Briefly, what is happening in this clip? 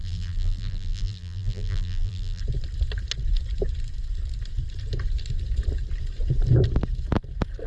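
Underwater ambience picked up by a camera held below the surface.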